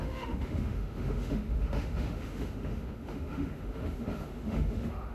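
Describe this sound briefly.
Caboose rolling along jointed track: a steady low rumble.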